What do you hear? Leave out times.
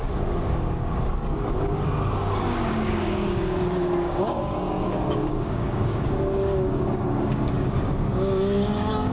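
Maserati GranTurismo's 4.3-litre V8 heard from inside the cabin, driven hard on track: the engine revs up through the gears, its pitch rising and dropping several times with gear changes and lifts off the throttle.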